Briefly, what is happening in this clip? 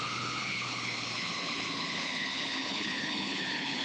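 BMW 540d's twin-turbo diesel straight-six run on a chassis dyno.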